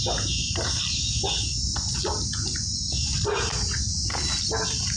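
Insects chirring steadily in a high, even drone, with scattered soft knocks and clicks.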